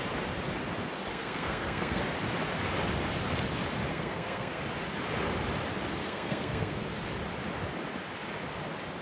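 Small sea waves breaking and washing up a shingle beach in a steady, gently swelling wash, with some wind buffeting the microphone.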